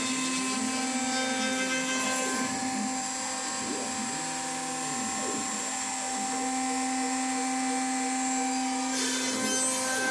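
A CNC router's spindle runs with a steady high whine as its bit cuts a circular pocket into a wood block. Under it, the stepper motors whine in rising and falling glides as the gantry traces the curve. A harsher hiss comes in near the end.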